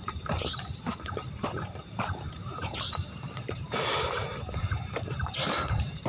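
Crickets and other night insects singing steadily, over scattered short clicks and rustles of someone walking through grass. A brief rush of noise comes about three and a half seconds in.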